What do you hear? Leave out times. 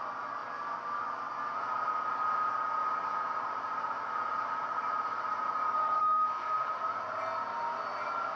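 Model diesel locomotive sound from a TCS WOW sound decoder in an HO-scale EMD SD70ACe, heard through its small onboard speaker.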